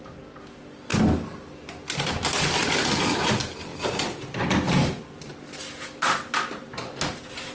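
Upright freezer being loaded by hand: a knock about a second in, then plastic freezer drawers and a bowl sliding and scraping, followed by several sharp clicks and knocks near the end.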